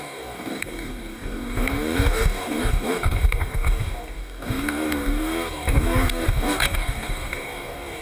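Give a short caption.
GasGas dirt bike engine revving up and down again and again while riding a rough trail. Wind and bumps knock at the microphone.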